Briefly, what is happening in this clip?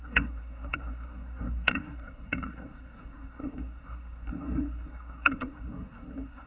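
Water slapping and splashing against the wooden hull of a small sailing dinghy under way.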